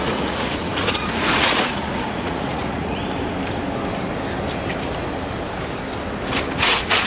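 Steady rushing outdoor noise, like wind or moving water, with two short louder bursts of rustling, about one and a half seconds in and near the end.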